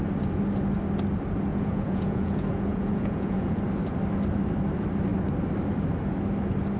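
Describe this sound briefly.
Steady cabin noise inside an Airbus A380 descending to land: an even rush of engines and airflow with a steady low hum, and faint scattered ticks.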